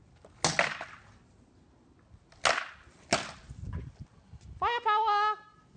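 Rattan sword blows cracking sharply against a shield and armour, about four strikes in quick bouts, followed about four and a half seconds in by a short high-pitched shout.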